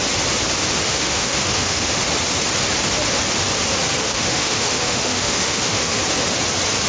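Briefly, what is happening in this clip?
Steady loud rushing noise of a water treatment plant, even and unbroken, with no sudden sounds standing out.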